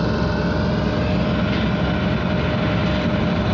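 Heavy diesel truck engines running under load as a heavy-haul rig pulls an oversized pressure vessel. It is a steady low rumble with a constant whine over it.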